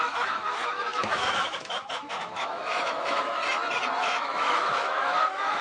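A large flock of laying hens clucking and chattering together, many overlapping calls at a steady level.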